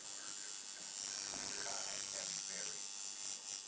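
Electric tattoo machine buzzing steadily as the needle works into skin, under faint background voices.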